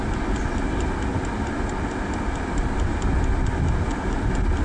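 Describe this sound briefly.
Prego air fryer running, its fan humming steadily while the clockwork timer ticks evenly and quickly as it counts down.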